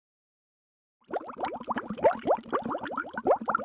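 Dead silence, then about a second and a quarter in a dense, continuous bubbling of water starts: many quick overlapping rising blips.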